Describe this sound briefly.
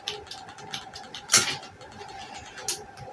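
Irregular clicks and short rustles of fabric and tools being handled on a tailoring table, over a steady faint hum.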